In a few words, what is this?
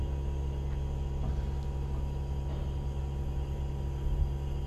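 machine hum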